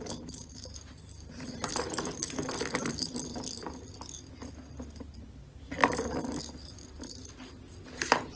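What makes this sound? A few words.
cat toy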